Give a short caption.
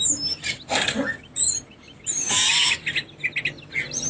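Hill blue flycatcher (tledekan gunung) singing: a long, fast run of varied high whistled phrases and twittering trills with few pauses.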